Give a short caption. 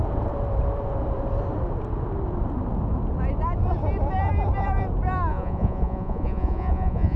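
Steady rush of wind buffeting the microphone of a hang glider in flight, with voices running through it and a few short rising cries.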